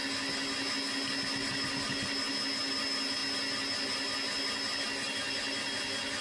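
Steady electric whir of a small motor-driven appliance, an even hum with a few fixed tones that does not change.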